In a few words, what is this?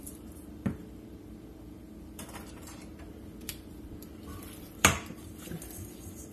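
mixing bowl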